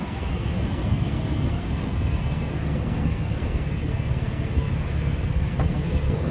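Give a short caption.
City road traffic.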